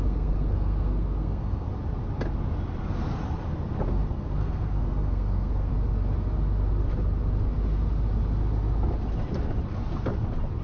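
Articulated lorry running at road speed, heard from the cab: a steady low rumble of diesel engine and tyre noise, with a few faint knocks.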